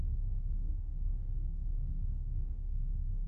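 Steady low background rumble with no distinct sound event.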